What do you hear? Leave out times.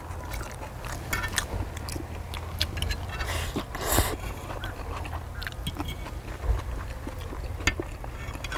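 Eating at an outdoor table: chewing, and metal forks and knives clicking and scraping on a cast-iron pot-lid griddle in scattered sharp strokes, over a steady low rumble.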